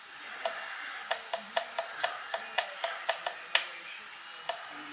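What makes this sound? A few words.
transmitter switch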